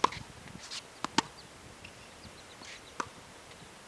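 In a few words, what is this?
tennis ball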